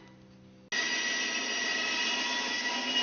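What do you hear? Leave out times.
Bandsaw running and cutting a thin wooden board lengthwise into strips.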